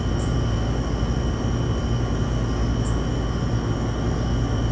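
Steady background rumble and hiss with a thin, continuous high tone, and two or three faint brief ticks; no single event stands out.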